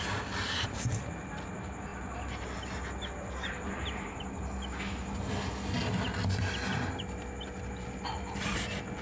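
Newly hatched desi chicks peeping, with short high chirps scattered through, over a steady background hum. A couple of dull thumps come a little past the middle.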